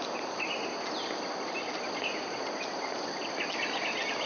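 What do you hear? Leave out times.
Steady high-pitched insect drone with scattered short bird chirps over outdoor background noise.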